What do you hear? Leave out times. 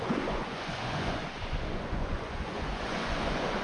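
Small waves breaking and washing onto a shingle beach, with wind buffeting the microphone in a low rumble.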